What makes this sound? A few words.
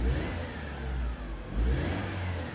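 car engine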